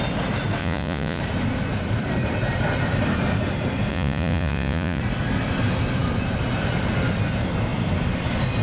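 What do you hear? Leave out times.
Double-stack intermodal container train rolling past at speed: a steady rumble and clatter of freight-car wheels on the rails, strongest in the low range and unbroken throughout.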